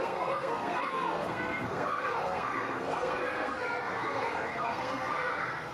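Many young children's voices talking and calling out at once, a steady overlapping babble of kids in a large room.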